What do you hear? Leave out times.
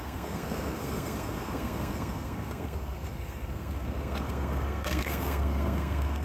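Small waves washing over a rocky shore.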